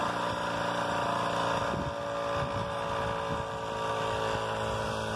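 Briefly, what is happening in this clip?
Bench grinder's electric motor running with a steady hum. The sound shifts abruptly a few times.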